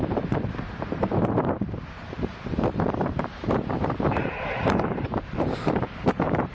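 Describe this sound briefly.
Strong wind buffeting the microphone in irregular gusts.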